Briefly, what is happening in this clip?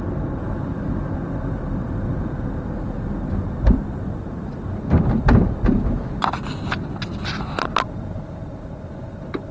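A car driving, with a steady low road-and-engine rumble.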